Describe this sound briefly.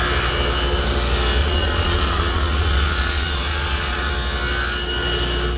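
Table saw ripping a narrow hickory strip off a wider board, a steady cutting sound over the running blade.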